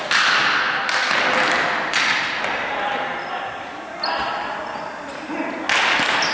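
Hockey sticks and a plastic ball cracking and slapping on a hard gym floor, about half a dozen sharp hits, each echoing in the large hall. Voices call out near the end.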